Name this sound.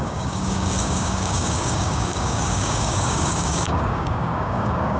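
arc lighter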